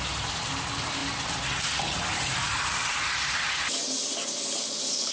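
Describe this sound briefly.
Raw snakehead fish pieces being stirred through a wet chilli-oil marinade in a metal bowl with a metal ladle and a wooden spatula: a steady wet stirring and scraping noise.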